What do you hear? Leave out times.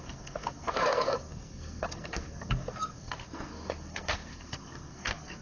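Toy truck being handled: a string of sharp plastic clicks and knocks from its moving parts.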